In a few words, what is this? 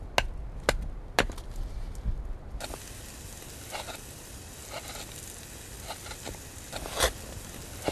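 wood carving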